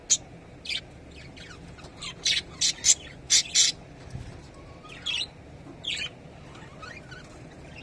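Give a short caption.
Budgerigars chirping: short, sharp high calls scattered throughout.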